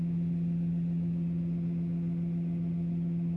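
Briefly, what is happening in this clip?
John Deere 9560 STS combine running steadily while harvesting corn, heard inside the cab: an even drone with a strong low hum and a few steadier tones above it.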